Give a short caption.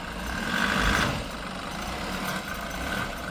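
Nissan Patrol Y61 SUV engine running at low revs as it crawls slowly through a deep cross-axle rut, heard from outside the vehicle.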